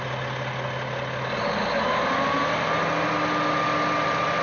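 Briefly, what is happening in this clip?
Peterbilt roll-off truck's diesel engine idling.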